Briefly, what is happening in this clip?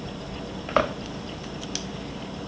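A few faint, soft clicks and taps, about five, spread out against a quiet room: a can of sweetened condensed milk being emptied into a pan of sour cream.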